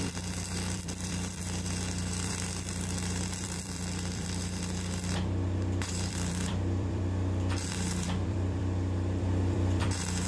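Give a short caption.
Self-shielded flux-core arc welding with NR-233 wire: the arc crackles and sizzles steadily over a steady low machine hum.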